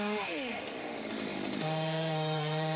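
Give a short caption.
Husqvarna two-stroke chainsaw running at high revs while cutting through a red oak log.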